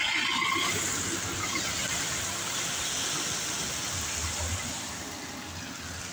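Tyres of a passing van hissing on the wet road, loudest in the first second, then settling into a steady faint hiss that slowly fades.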